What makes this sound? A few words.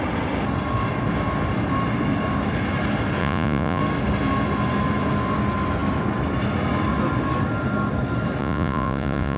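machinery hum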